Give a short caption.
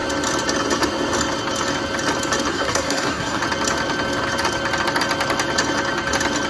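Brother electric sewing machine stitching at speed: a fast, even needle rattle over a steady motor hum.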